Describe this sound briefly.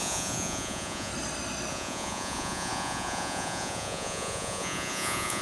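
Night insects trilling steadily with a few soft knocks.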